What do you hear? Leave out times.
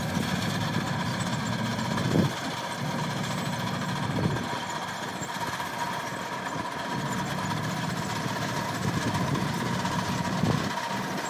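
Heavy earthmoving machinery's diesel engine running steadily, with a few sharp knocks scattered through.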